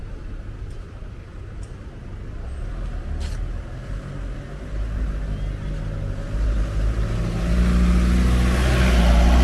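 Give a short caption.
City street traffic.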